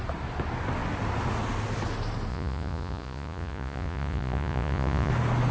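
Road traffic on a city street: cars passing in a steady wash of engine and tyre noise that starts abruptly. A low engine hum grows louder about three and a half seconds in.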